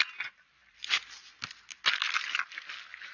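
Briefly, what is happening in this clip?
Brittle white plaster casting molds crunching, cracking and crumbling as a gloved hand breaks them apart, with clinks of tin cans and scattering fragments.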